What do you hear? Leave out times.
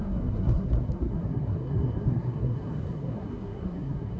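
Car cabin noise while driving on a city street.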